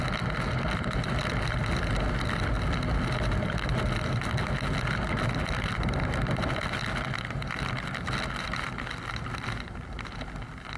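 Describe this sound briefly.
Honda CBR250R's single-cylinder engine on its stock exhaust running steadily while riding, mixed with rain and wet-road hiss.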